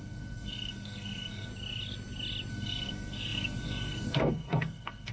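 Insect chirping in short, high two-pitched chirps about twice a second over a low hum. About four seconds in there is a sharp loud knock, followed by a few lighter clicks.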